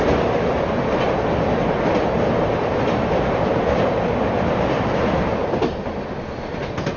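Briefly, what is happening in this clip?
Ernakulam Duronto Express coach running at speed, heard from the open door: a loud, steady rumble of wheels and running gear while crossing a bridge.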